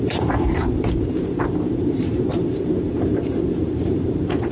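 Paper pages of a booklet being turned by hand: faint rustling with a few soft ticks, the sharpest about a third of a second in, over a steady low hum.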